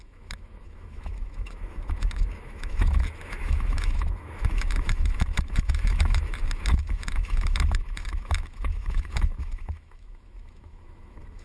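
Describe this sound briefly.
Wind buffeting a helmet-mounted microphone as a mountain bike descends a dirt trail at speed, with frequent clattering knocks from the bike over rough ground.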